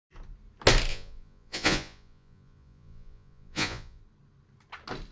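A vertical sliding-projecting casement window being worked, its sash pivoting and sliding along the frame track: a faint click, then four sharp clunks from the sash and its hardware, about one to two seconds apart, the first the loudest, each trailing off briefly.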